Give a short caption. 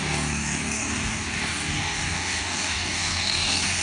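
John Deere skid steer's diesel engine running steadily while its 72-inch skid steer rotary mower cuts through tall grass.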